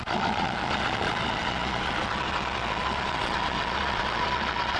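Kubota MU4501 tractor's four-cylinder diesel engine running steadily, with a thin steady whine over it.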